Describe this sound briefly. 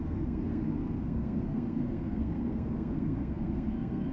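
Jet airliner cabin noise while taxiing after landing: a steady low rumble of the engines at low thrust and the plane rolling along the taxiway.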